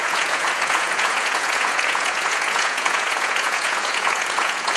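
Concert audience applauding: many people clapping steadily together.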